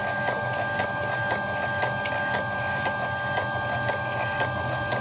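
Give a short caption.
Desktop thermal label printer printing and feeding an A6 shipping label, its motor running with a steady whine.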